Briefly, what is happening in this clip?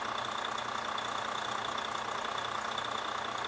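Detroit DD15 inline-six diesel in a Freightliner Cascadia idling steadily after an engine swap, running smoothly.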